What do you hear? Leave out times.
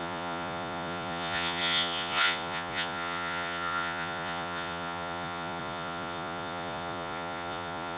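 Steady high-pitched chirring of crickets, with a few sharp clicks.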